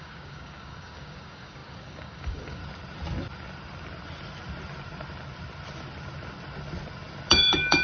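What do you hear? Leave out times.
Portable gas stove burner running with a steady low rumble under a pan of hot pot.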